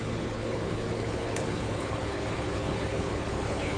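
Audi A5 S Line's engine idling with a steady low hum while the car is edged out of a tight parking spot.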